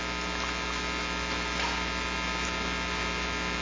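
Steady electrical mains hum: a low buzz with a tall stack of evenly spaced steady overtones.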